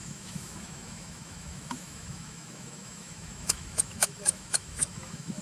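A quick run of six sharp clicks, about four a second, some three seconds in, over a steady high-pitched whine and a low outdoor hum.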